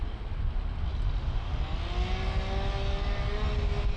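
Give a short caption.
Train running past with a heavy low rumble.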